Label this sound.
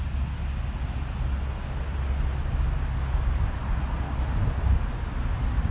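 crow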